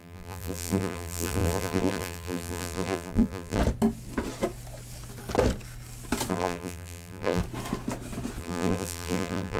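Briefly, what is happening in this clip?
Shrink-wrapped cardboard boxes of trading cards being handled and set down on a table mat: irregular knocks and taps with crinkling plastic wrap.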